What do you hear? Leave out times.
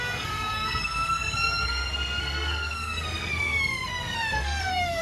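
Fire engine sirens.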